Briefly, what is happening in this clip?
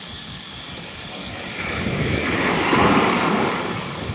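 Small waves breaking and washing up a sandy beach.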